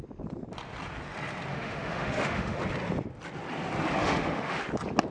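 Longboard wheels rolling down a tiled ramp: a rough, steady rumble that builds as the board comes nearer, with a few sharp clicks near the end.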